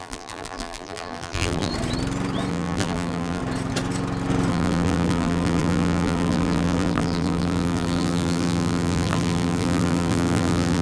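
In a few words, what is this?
toy motor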